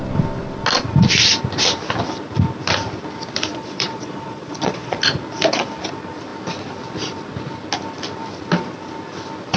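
Paper and stationery being handled on a desk: irregular rustles of notebook pages being lifted and moved, with light taps and clicks in between.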